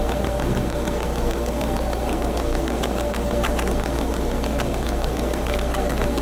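Steady low background hum with a fainter steady tone above it, and a faint fast crackle of clicks through the second half.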